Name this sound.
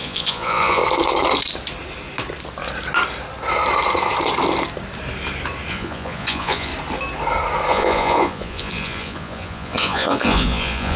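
slurping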